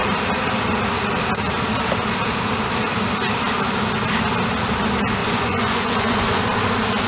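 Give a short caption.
Honeybees buzzing steadily in large numbers around an opened hive, with a few light knocks from wooden frames being handled.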